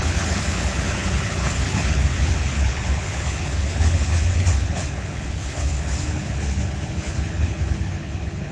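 Kyoto Tango Railway KTR300 diesel railcar pulling out, a steady low engine and wheel rumble that eases off somewhat in the second half, with a few faint clicks from the wheels over the track.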